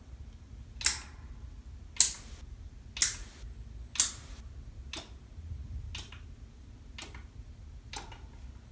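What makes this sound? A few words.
robot motor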